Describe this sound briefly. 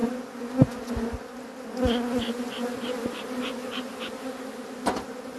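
Honeybees buzzing steadily in a dense swarm around an open hive. Now and then there is a sharp click or knock of a metal hive tool against the wooden frames.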